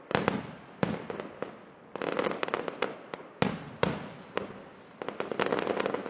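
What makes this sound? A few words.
fireworks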